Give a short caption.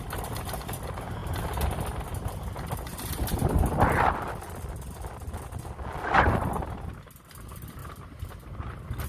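Wind rushing over the microphone and the tyres of a bicycle rolling along a paved path.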